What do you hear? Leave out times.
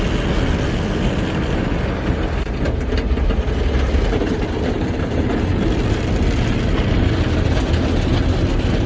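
Automatic drive-through car wash heard from inside the car: water spray and wash brushes working over the windshield and body, a steady deep rushing noise with no pauses.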